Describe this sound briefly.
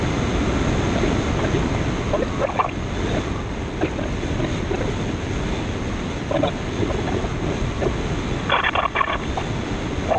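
Steady rushing of air around a K13 glider's cockpit canopy in flight, with wind buffeting the microphone.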